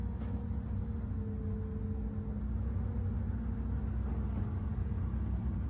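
Old Hitachi hydraulic excavator's diesel engine running steadily under work, heard from inside the operator's cab as a loud, even, low drone with a steady hum over it.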